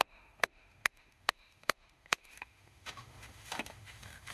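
A baton striking the spine of a bushcraft knife six times, just under half a second apart, driving the blade down through a thick, solid piece of dry wood to split it. The knocks are followed by fainter scraping and rustling as the split wood is worked apart.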